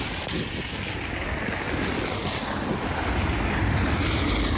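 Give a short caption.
Car tyres on a slushy, snow-covered road as traffic passes.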